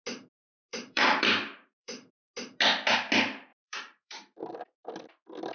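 Small magnetic balls clicking against each other as they snap together: about a dozen sharp clicks, with two longer rattling clatters about a second and about two and a half seconds in.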